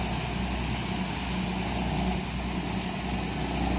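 Fishing boat's inboard engine running steadily under load, its propeller churning the water as it pulls on tow lines to right a capsized boat; a low, even hum.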